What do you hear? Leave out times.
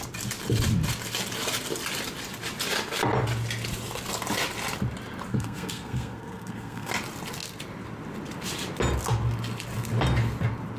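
Takeout food being unpacked and laid out on a table: scattered clinks and knocks of plates, bowls and containers.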